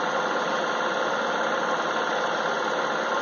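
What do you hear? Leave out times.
Film projector running: a steady, unchanging whir with an even hum through it.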